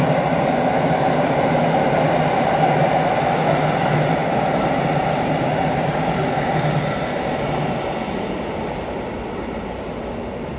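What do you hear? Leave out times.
Two coupled EN57AKM electric multiple units running along a far platform track, with rolling noise and a steady electric motor hum.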